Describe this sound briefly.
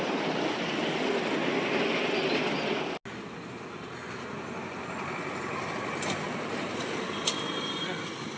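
Steady outdoor street noise with voices and passing traffic.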